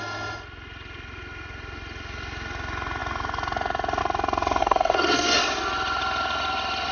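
Aérospatiale Gazelle helicopter: a second of steady cabin noise, then a Gazelle flying toward and past, its rotor and turbine noise building to a peak about five seconds in, where a high whine drops in pitch as it goes by. It then settles into a steady drone.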